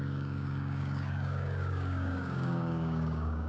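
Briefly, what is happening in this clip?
Single-engine high-wing propeller plane at full climb power.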